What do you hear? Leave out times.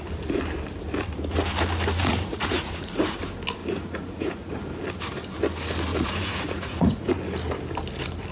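Close-up crunching and chewing of crispy fried egg rolls (lumpia).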